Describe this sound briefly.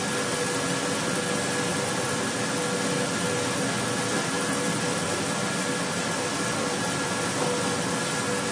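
CNC milling machine slotting P20 steel with a 3/8-inch four-flute rougher-finisher end mill at about 1,477 rpm, full cutter width and 0.46 inch deep: a steady cutting and spindle drone under flood coolant, with a hiss.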